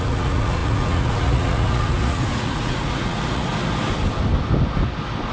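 1999 Bryant 4-ton air conditioner condensing unit running: a steady low compressor hum under the rush of the condenser fan. The hum weakens about halfway through, and a few brief bumps come near the end.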